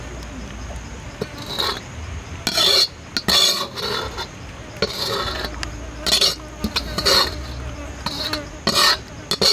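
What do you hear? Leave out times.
A utensil scraping and clinking against a metal wok as sauce is scraped out of it.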